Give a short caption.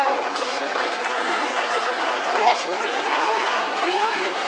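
A pack of dirt modified race cars circling at pace speed, their engines blending into a steady, dense drone, with people's voices underneath.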